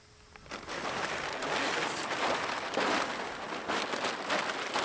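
A camouflage tarp being shaken out and unfolded by hand, its fabric rustling and crackling loudly, with a few sharper snaps. It starts about a second in.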